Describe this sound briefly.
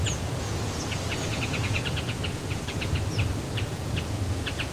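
Outdoor ambience: a steady rushing background noise with scattered short bird chirps and calls.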